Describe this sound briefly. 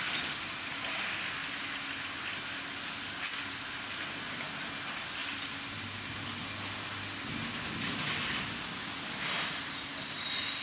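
Automatic glass bottle washer and its bottle conveyor running: a steady machine hiss with a faint hum, and a few sharp clinks of glass bottles knocking together on the infeed.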